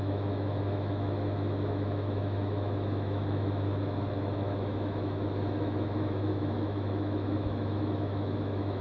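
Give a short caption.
Steady low hum with a faint even hiss, unchanging throughout: the background drone of the room, with no other events.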